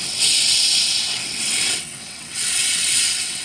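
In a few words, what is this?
steam locomotive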